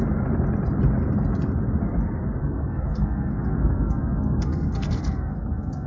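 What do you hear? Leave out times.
Car road noise heard from inside the cabin: a steady rumble of tyres and engine that eases as the car slows, with a faint whine falling in pitch.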